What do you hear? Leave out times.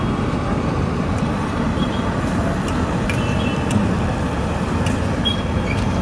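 Steady low rumble of street noise, traffic-like, with a few light clicks and brief high squeaks over it.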